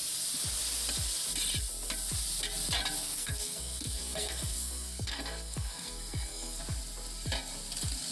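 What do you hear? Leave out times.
Onions frying in oil in a large aluminium pot, sizzling, while a long ladle stirs and scrapes them in repeated knocks against the pot.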